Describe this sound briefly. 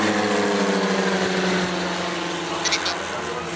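Piston engines and propellers of two Silence Twister aerobatic planes droning through aerobatic manoeuvres.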